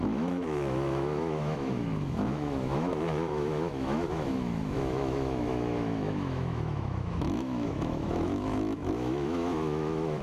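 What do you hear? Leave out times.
Race quad's engine heard up close from a camera mounted on the machine, revving hard and easing off over and over as the rider works the throttle and shifts during a motocross race.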